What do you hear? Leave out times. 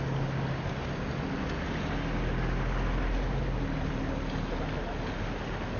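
Street traffic: a steady hiss of tyres on wet pavement with the low hum of passing engines swelling and fading.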